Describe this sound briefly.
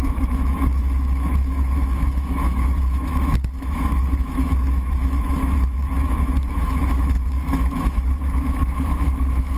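Steady low rumble of wind and tyre-on-wet-road vibration, muffled through a bike-mounted GoPro's sealed waterproof housing while a road bike rides at race speed.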